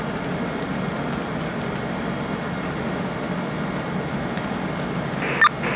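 Steady rumble and hiss of a working structure fire: a fire engine running nearby, mixed with a hose stream spraying water and the building burning. A short sharp click comes near the end.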